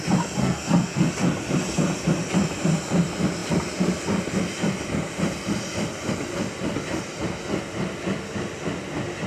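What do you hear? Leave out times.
JNR Class D51 steam locomotive D51 200 working a train.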